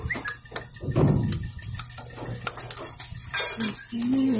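Steel ring spanner being worked on a nut of an oil expeller's press head: scattered sharp metal clicks and clinks, with a louder knock about a second in.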